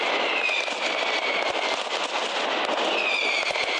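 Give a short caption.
Mascletà firecrackers going off in a dense, continuous barrage of bangs, with many whistling fireworks shrieking over it, each whistle falling in pitch.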